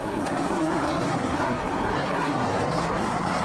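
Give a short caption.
Steady rushing of passing road traffic.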